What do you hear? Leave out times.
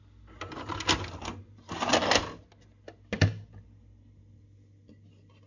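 Funai 31B-250 four-head VHS video recorder: a button click.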